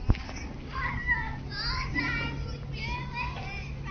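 Children playing, calling out and chattering in high voices, over a faint steady low hum.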